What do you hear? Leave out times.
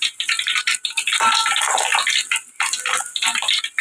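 Batter-coated young banana leaf deep-frying in hot oil in a wok.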